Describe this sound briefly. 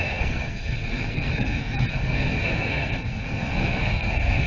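Wind rumbling steadily on the microphone over the rush and splash of water along the hull of a small sailing boat under way, with spray coming over the bow.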